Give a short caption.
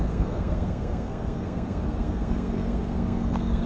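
Autumn insects chirring in steady, continuous high tones, over a steady low rumble.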